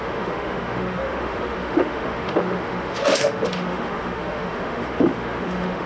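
Two cats play-fighting on a wooden floor: a few soft thumps and scuffles of paws, with one brief harsh noise about three seconds in, over a steady low hum.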